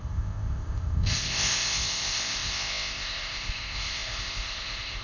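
Electric multiple unit train standing at the platform with a steady low hum, then a sudden loud hiss of compressed air venting from its air system about a second in, easing to a softer hiss a few seconds later.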